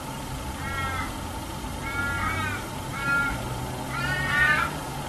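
A bird calling in the background: about seven short, faint calls with a clear pitch, roughly one or two a second.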